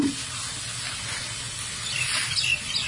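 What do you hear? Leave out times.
Water pouring and splashing from a bucket into a tub.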